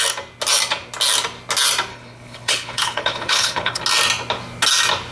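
Ratchet wrench clicking in short strokes, about two a second, as it turns the bolt that tensions the gantry's timing-belt drive. Each stroke loosens or takes up the tension of the drive belt.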